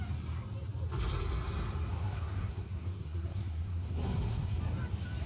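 Tour tram's engine running with a steady low rumble, and a sudden hiss that starts about a second in and cuts off about three seconds later.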